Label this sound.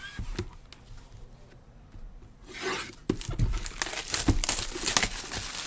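shrink wrap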